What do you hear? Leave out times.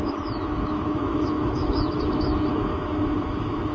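Steady low rumble of an Air France Airbus A380's four Engine Alliance GP7270 turbofans on final approach, heard from afar. Small birds chirp in short runs several times over it.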